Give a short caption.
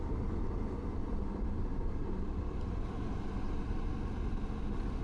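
Motorcycle riding along the road: a steady low rumble of engine and road noise with a faint even engine hum.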